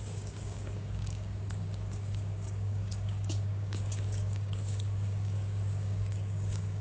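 Baby monkeys eating, with scattered small clicks and smacks of chewing and handling food. A steady low hum runs underneath.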